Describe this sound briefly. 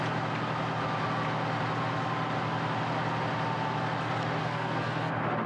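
Fire engine idling steadily, its engine note constant throughout, with scattered sharp clicks.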